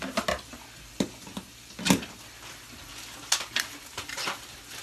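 Kitchen handling noise as a stick of butter is unwrapped from its wrapper and put into an Instant Pot: scattered crinkles, taps and clunks, the loudest clunk about two seconds in.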